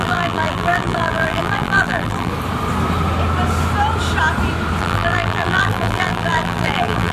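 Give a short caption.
A woman reads a statement aloud over city street traffic.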